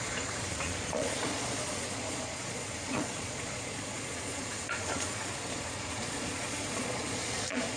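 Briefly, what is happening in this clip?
Puli pitha sizzling steadily in hot frying oil in a nonstick pan. Several short knocks of a wooden spatula against the pan as the fried pitha are lifted out.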